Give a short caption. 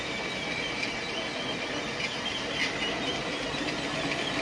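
Enclosed FDM 3D printer running a print: stepper motors whining and chirping in faint high tones as the print head moves, over a steady hiss, with a couple of sharp clicks.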